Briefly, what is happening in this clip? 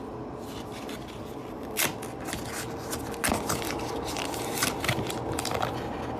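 Foil Pokémon booster-pack wrappers rustling and crinkling as the packs are handled and sorted on a table.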